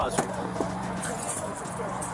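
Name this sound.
voices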